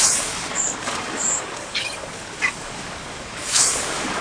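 Steady rush of wind and waves on open water, swelling twice, with a few short high chirps in between.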